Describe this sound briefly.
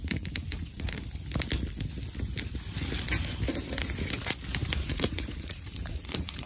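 Wood fire crackling in a folding titanium box stove: irregular sharp pops and ticks, some much louder than others.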